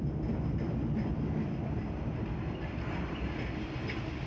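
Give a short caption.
MBTA Red Line subway train running along the platform.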